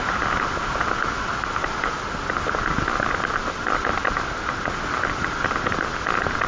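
Riding noise from a moving bicycle: a steady hiss with many small irregular clicks and ticks.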